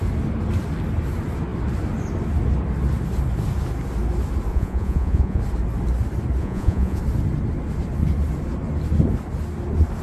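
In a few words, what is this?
traffic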